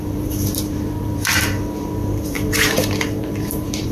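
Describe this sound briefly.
Oracle cards being handled and laid down: a few soft clicks and taps.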